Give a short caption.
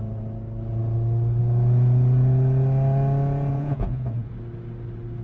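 Vauxhall Astra VXR's turbocharged four-cylinder engine accelerating, heard from inside the cabin, its note climbing steadily.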